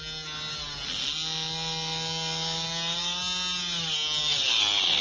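Small electric toy motor spinning a plastic circular saw disc into a sapling's stem: a steady buzzing hum whose pitch sags about a second in and again near the end as the blade bites and loads the motor. A sudden loud burst cuts in at the very end.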